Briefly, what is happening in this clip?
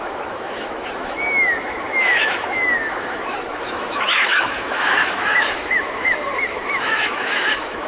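Mixed birdsong: several birds calling, with thin high whistles, small hooked chirps and a few louder, harsher calls, over a steady outdoor background.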